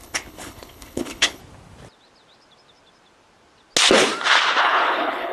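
A few light clicks, then a single shot from a .308 M1A National Match rifle: a sharp double crack followed by a long echoing decay that dies away over about two seconds.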